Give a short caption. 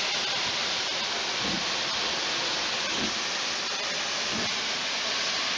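Steam locomotive, an LMS Stanier Black Five 4-6-0, hissing steam with a loud, steady, unbroken hiss while standing at the platform.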